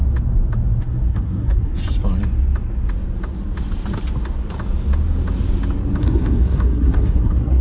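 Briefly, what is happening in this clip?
Car interior road noise while driving: a steady low rumble of engine and tyres heard inside the cabin.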